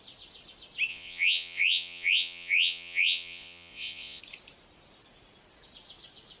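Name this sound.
bird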